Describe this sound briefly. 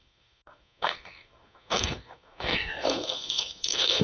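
Thin twiggy brush branches rustling and crackling as they are handled and piled onto a heap.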